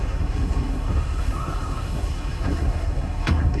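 Steady low hum of the Yukon Denali's V8 idling, heard inside the cabin. Two faint, short electric tones come in the middle, and a sharp click comes about three and a half seconds in.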